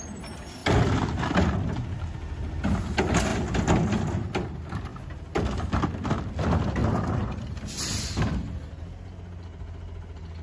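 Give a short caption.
Front-loading garbage truck with a cart-tipping can on its forks.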